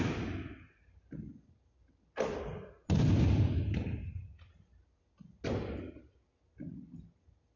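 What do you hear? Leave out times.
A basketball thumping about a dozen times at irregular intervals as it bounces on the hardwood court, is caught, and strikes the backboard and rim. Each hit rings out in a long echo off the large gym's walls.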